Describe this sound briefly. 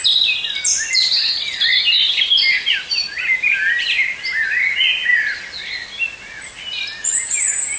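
Wild birds chirping and calling in a busy chorus of quick, high-pitched notes that overlap one another, thinning out briefly a few times.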